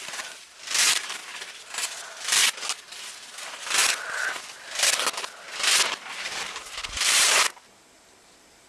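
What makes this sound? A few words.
paper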